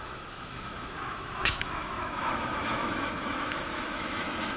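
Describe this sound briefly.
Jet aircraft flying past.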